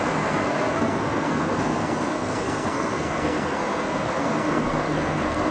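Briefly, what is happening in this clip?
Steady interior running noise of a Renfe series 447 suburban electric multiple unit, an even rushing din with a few faint steady hums.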